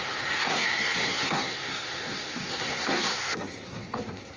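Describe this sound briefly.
Raw chicken pieces sizzling in hot oil in a kadai while a wooden spatula stirs them, scraping and knocking against the pan several times.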